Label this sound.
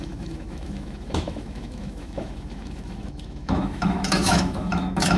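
cooking utensils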